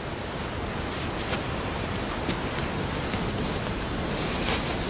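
Night ambience of a cricket chirping in a steady rhythm, a high pulsed chirp repeating one to two times a second over a low hiss, with a few faint clicks.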